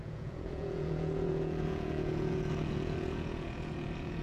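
Steady hum of a running engine, growing louder about a second in and easing off toward the end.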